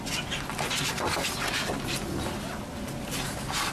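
Pen scratching on stiff photo paper in short, quiet strokes as a circle is traced, with a couple of light ticks.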